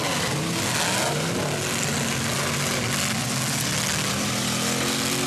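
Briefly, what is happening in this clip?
Several demolition derby pickup trucks' engines revving hard and running together, their pitch repeatedly rising and falling as they accelerate and back off, over a constant haze of engine and tyre noise.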